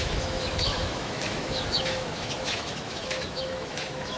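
Outdoor ambience of small birds chirping repeatedly in the trees, short high chirps over a faint steady background.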